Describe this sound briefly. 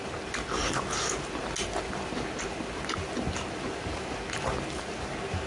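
Close-miked chewing of rice and chicken curry eaten by hand.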